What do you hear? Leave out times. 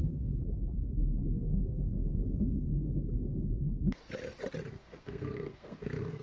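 A low, steady underwater rumble.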